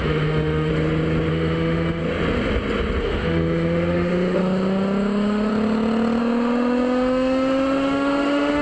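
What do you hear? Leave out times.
Volkswagen Golf V R32's 3.2-litre VR6 engine heard at its twin centre tailpipes while driving: the revs climb several times, each climb ending in a sharp drop in pitch at an upshift.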